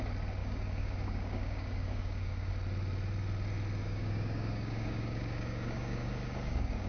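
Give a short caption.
BMW F850GS motorcycle's parallel-twin engine running at a steady pace while riding on a dirt road.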